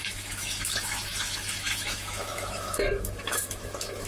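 Chicken adobo's soy sauce and vinegar liquid simmering in a frying pan, with small clicks of a wooden spoon, then a single sharp knock about three seconds in.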